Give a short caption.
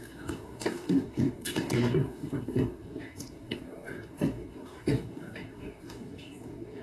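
Close-up eating sounds: irregular chewing of a mouthful of fried rice and dried salted fish, with short clicks and small crunches that come and go.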